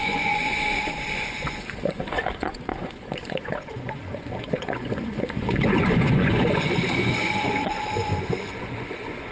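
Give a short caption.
Scuba diver breathing through a regulator, heard through an underwater camera housing.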